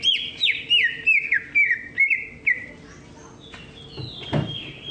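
Green leafbird (cucak ijo) singing a fast run of about nine sharp whistled notes, each dropping in pitch, over the first three seconds. A dull knock follows near the end.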